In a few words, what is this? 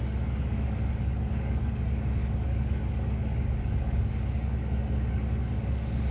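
machine hum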